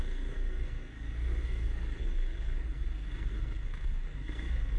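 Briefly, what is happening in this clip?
Kawasaki KLX 300 single-cylinder four-stroke dirt bike riding on a dirt trail.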